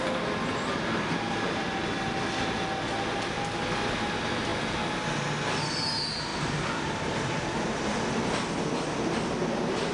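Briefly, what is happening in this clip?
New York City subway train departing a station.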